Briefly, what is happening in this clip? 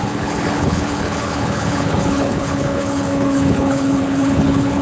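Claas Jaguar 950 forage harvester chopping maize, its engine and chopping gear running steadily under load.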